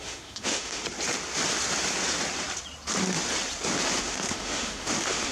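Rustling and crackling of a pile of freshly pulled Japanese knotweed stems and leaves being stirred and pressed down by hand, in a string of short bursts that grow louder in the second half.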